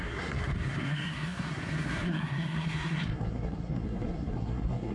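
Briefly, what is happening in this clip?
Mi-8 helicopter's turbine engines and rotor droning steadily in flight, heard through the open doorway.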